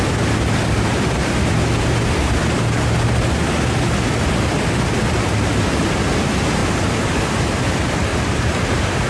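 Fast-flowing floodwater rushing along a flooded street, a steady rushing noise with no break.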